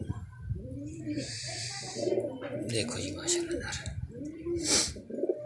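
Domestic pigeons cooing repeatedly, each coo a low rise-and-fall call, coming about once a second. There is a short hiss about one and a half seconds in and a sharp click near the end.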